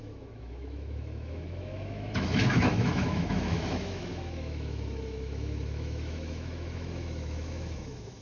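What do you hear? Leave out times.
Small wheel loader's diesel engine running and revving up and easing off several times as it works.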